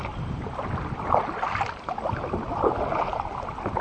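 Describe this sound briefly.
A kayak running through fast creek water: water rushing and splashing around the hull, with many irregular, uneven splashes.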